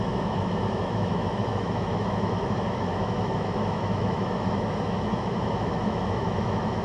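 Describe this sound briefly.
Kitchen range hood exhaust fan running with a steady, unchanging whir.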